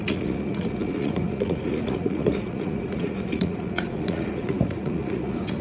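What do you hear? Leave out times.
Close-up chewing of crunchy Lucky Charms Honey Clovers cereal.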